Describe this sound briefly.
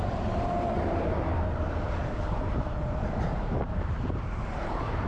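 Steady wind rush on the microphone of a moving bicycle.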